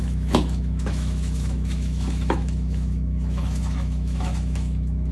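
Bubble wrap crinkling under hands as the wrapped package is pressed and felt. Two sharp crackles come, one about half a second in and one near the middle, over a steady low hum.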